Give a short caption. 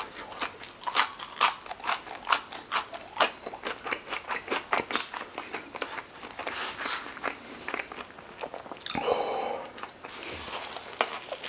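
Close-miked chewing and biting of a shawarma wrap and fries: a steady run of many small mouth clicks and smacks, with a few softer swells of chewing in between.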